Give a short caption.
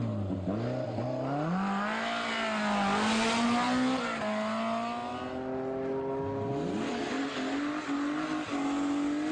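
Rally car engine at high revs, its pitch repeatedly dropping and climbing as it shifts gears and changes speed.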